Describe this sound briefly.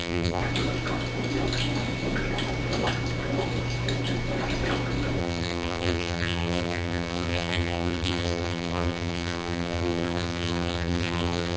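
HHO dry cell running: the electrolyte bubbling and fizzing with many small scattered pops, over a steady low electrical hum and a faint steady high whine. The cell is just starting to make gas.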